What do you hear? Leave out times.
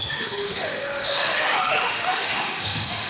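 Basketball game sound in an indoor gym: the ball bouncing on the court amid indistinct shouts from players and spectators.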